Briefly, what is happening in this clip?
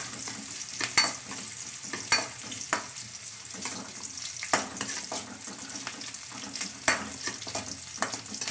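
Sliced onions, green chilli and curry leaves sizzling in hot oil in a metal kadai, with a steady hiss, while a spatula stirs them.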